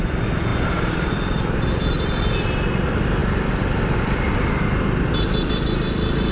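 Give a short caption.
Wind rumbling over the microphone of a moving motorcycle.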